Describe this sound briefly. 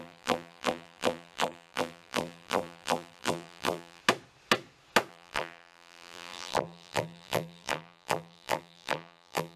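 Hammer striking overhead, nailing a wooden strip to the underside of a plank floor.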